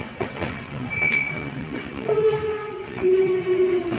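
Passenger train rolling out of a station, its wheels clattering over the rails and points, with a brief high squeal about a second in. From just past halfway a train horn sounds, held steady and then dropping to a lower pitch for its last second or so.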